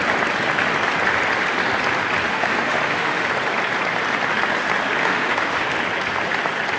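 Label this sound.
audience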